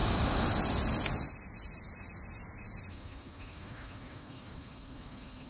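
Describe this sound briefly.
Insects calling.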